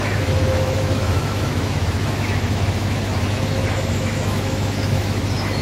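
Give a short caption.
Birds chirping faintly and briefly a few times over a steady low rumble.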